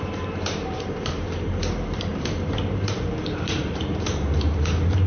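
Playing cards being dealt one at a time from a deck onto a wooden table: a quick, irregular run of light card snaps and slaps, several a second, over a low hum that swells near the end.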